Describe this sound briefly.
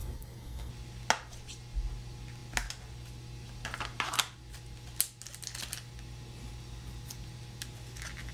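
Small tools and watch parts handled on a bench.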